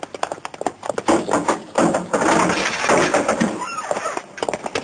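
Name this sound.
knocking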